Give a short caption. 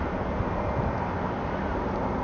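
A cut of empty gondola cars being shoved slowly along the track by an out-of-sight diesel locomotive: a steady rumble of the engine and rolling wheels, with a faint high squeal from the wheels on the rail in the later part.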